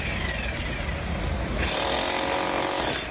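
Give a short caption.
Bosch GSH 500 5 kg corded demolition hammer with a flat hex chisel, hammering continuously as it breaks out concrete.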